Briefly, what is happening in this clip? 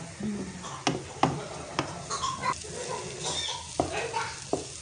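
A spatula stirring and scraping thick, crumbly egg halwa in a non-stick frying pan, with about ten irregular sharp knocks of the spatula against the pan. Under it is a low sizzle of the halwa frying in ghee that has separated out, the sign that the roasting is nearly done.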